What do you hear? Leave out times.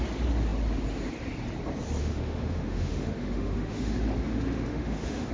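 Street ambience.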